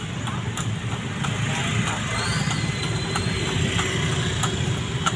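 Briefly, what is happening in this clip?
Busy street traffic: motorcycle engines running close by in a steady low hum, with background voices and scattered light clicks.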